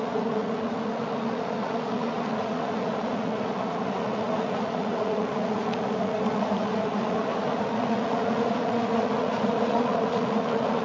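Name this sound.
forage harvester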